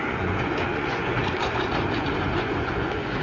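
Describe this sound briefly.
Diesel engines of a crawler excavator and a tracked carrier running steadily.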